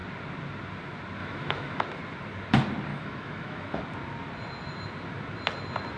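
A loud thud about three seconds in, as a thrown discus strikes the hanging backstop mats of the throwing cage, with a few light clicks and shoe scuffs on the concrete ring before and after, over a steady hum of room noise.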